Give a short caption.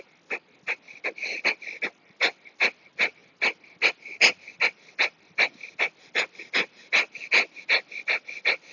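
Breath of fire, the kundalini breathing exercise.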